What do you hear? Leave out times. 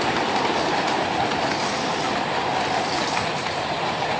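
Miniature steam train running on 7¼-inch-gauge track, its wheels clicking over the rail joints and the carriages rumbling.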